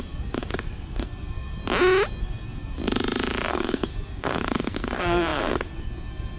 workum, het zool: marina, berth h - the city, the country & me: marina, sailing yacht, fender
contact mic on fender
the city, the country & me: july 9, 2011